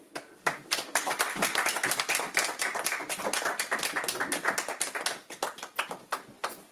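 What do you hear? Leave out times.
Audience applauding.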